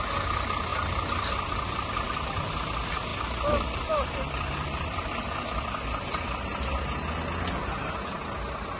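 Fire engine's diesel engine idling close by, a steady low rumble, with people talking in the background.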